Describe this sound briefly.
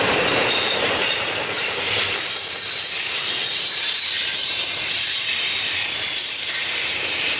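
Double-stack intermodal well cars rolling past, steel wheels running on the rails with a steady rumble and thin high-pitched wheel squeals that waver in pitch.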